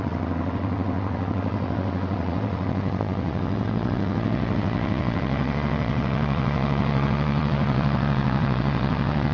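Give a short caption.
An engine running steadily at constant speed.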